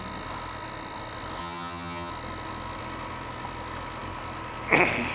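Motorcycle engine idling steadily, with a brief loud pitched sound about four and a half seconds in.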